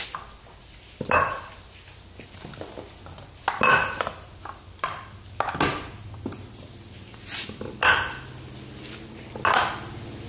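Steel-bodied CNC spindle motors being set down and knocked against one another as they are lined up: a series of about eight sharp metallic clinks and knocks, one to two seconds apart, each ringing briefly.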